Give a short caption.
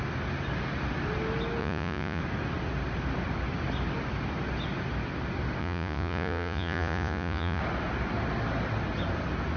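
Steady background noise of distant traffic, with faint short bird chirps now and then.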